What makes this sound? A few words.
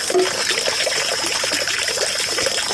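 digging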